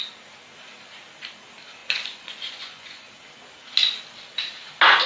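A metal teaspoon clicking and scraping against a small glass cup as a runny mixture is scooped out and spooned into a paper cone. The sounds come as scattered light clicks, with the two loudest just after four and a half seconds in.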